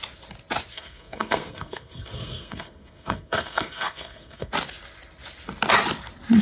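A deck of tarot cards being shuffled by hand: irregular soft rustling and slapping of the cards, with a sharper snap about six seconds in.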